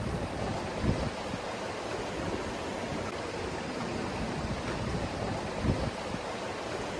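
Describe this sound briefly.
Shallow rocky mountain stream flowing, a steady rush of water over stones.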